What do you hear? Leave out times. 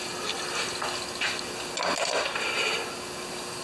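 Light clicks and scrapes from handling a plastic Honda GX160 recoil starter while a new starter rope is pushed through it with a pick tool.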